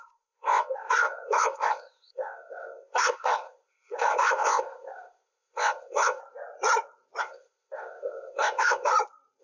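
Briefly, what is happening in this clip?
A dog barking in short runs of several barks each, separated by brief silences.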